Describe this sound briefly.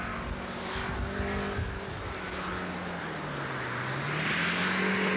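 Rally car engine at full throttle on a gravel stage, its note climbing and dropping back several times, with a hiss of tyres on gravel.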